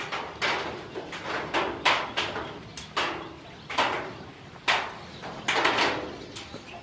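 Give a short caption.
Ducklings pecking at a plastic feeder and tub.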